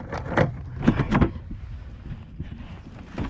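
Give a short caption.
Irregular knocks, bumps and scrapes of a plastic kayak being shoved and handled under a fallen tree, with twigs brushing along the hull.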